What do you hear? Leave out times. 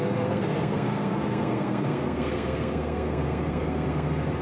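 Volvo B7RLE bus's six-cylinder diesel engine and drivetrain heard from inside the saloon, rising and falling in pitch as the bus pulls away, changes gear and slows, with a few short knocks and rattles from the body.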